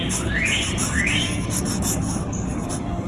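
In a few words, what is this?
bird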